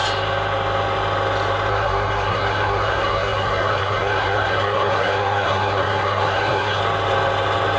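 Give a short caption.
Bandsaw running steadily with a motor hum.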